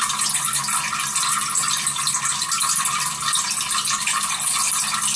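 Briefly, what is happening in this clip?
A cat urinating into a toilet bowl.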